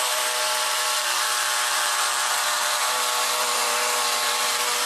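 Electric jigsaw fitted with a sanding strip in place of its blade, running at steady speed and sanding the edge of a wooden board. It makes a steady motor whine over the hiss of abrasive on wood, starting suddenly at full speed.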